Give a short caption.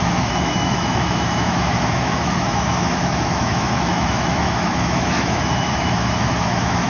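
MTM1080 metalized film laminating machine running: a steady loud mechanical noise with a low hum and a thin high whine over it.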